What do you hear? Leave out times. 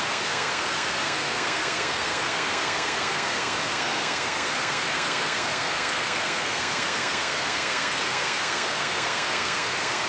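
A loud, steady rushing hiss that does not change.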